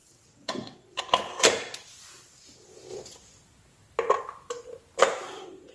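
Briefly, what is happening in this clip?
Small hand screwdriver turning the centre screw of a wall power socket's plastic cover plate, with irregular clicks, scrapes and knocks of plastic being handled against the wall.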